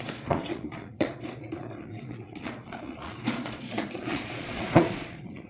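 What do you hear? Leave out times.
Cardboard box and its inner tray being handled and pulled open by hand: irregular taps, knocks and scrapes of cardboard.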